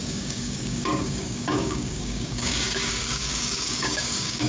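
Diced onion sizzling in smen (clarified butter) in a stainless-steel pot as spice-marinated beef pieces are scraped from a bowl into it with a wooden spoon, with a few sharp knocks against the pot. The sizzling grows louder about two and a half seconds in as the meat lands in the hot fat.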